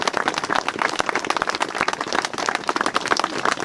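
A small crowd applauding, a dense patter of hand claps, with one person's claps close by and loudest.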